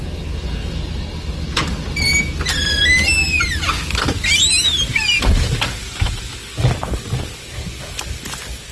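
Door hinges squeaking in several high, wavering squeals as the door is swung, a heavy thump about five and a half seconds in, then scattered footsteps on wooden steps.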